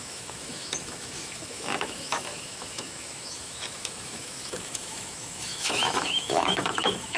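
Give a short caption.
Rural outdoor ambience: insects keep up a steady high-pitched drone, over scattered knocks, clicks and rustling handling sounds.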